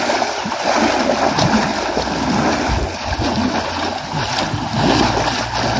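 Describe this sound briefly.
Shallow muddy water splashing and sloshing as people wade through it, pushing a mosquito net along to catch small fish.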